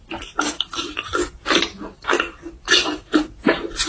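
Close-miked mouth sounds of a person chewing food, with an irregular run of short chews and smacks, several a second, the strongest around the middle and near the end.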